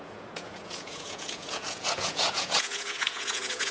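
Razor-blade scraper scraping dried white residue off a black granite countertop in quick repeated strokes. It starts faintly about half a second in and grows louder from about three seconds in.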